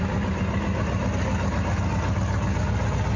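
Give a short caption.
A car engine idling loud and close.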